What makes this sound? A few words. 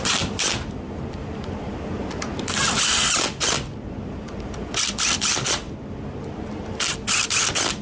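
impact driver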